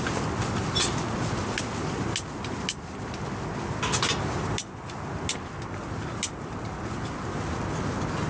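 Sharp metallic clicks and clinks, about a dozen at irregular intervals, as hands handle the metal burner parts of a Fujika Hi-Pet kerosene heater while readying it to light. They sit over a steady low rumble.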